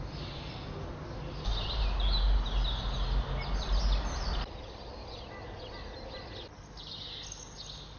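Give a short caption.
Outdoor ambience.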